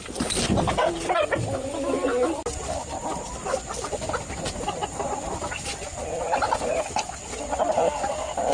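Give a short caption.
A flock of free-range chickens, Buff Orpingtons among them, clucking on and off.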